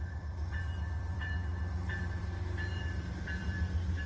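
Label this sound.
diesel locomotive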